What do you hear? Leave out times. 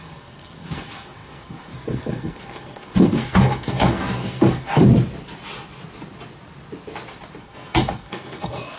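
Corded circular saw cutting a long, steady pass through a plywood sheet, running with a constant whine and a hiss of cutting.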